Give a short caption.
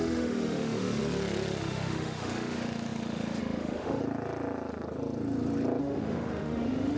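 Single-cylinder speedway motorcycle engines running laps on the track, their pitch rising and falling continually as the throttle is opened and shut, with more than one engine note heard at once.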